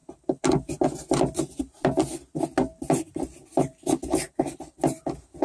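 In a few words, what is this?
screwdriver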